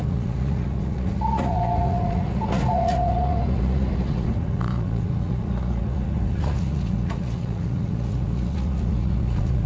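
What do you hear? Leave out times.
Metro Cammell EMU train slowing to a stop and standing at the platform, heard from inside the car as a steady low electrical and mechanical hum.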